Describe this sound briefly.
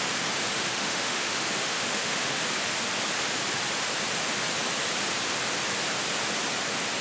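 Steady, even rushing noise, like running water.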